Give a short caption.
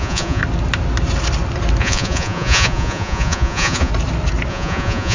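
Thick slime being stretched, folded and squeezed by hand, with irregular sticky clicks and crackles.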